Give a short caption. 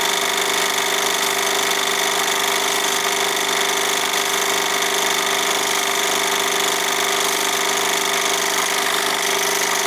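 Film projector running: a steady mechanical whir with a fast, even rattle.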